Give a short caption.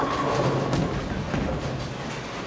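Bowling alley din: balls rumbling down the wooden lanes and pins crashing.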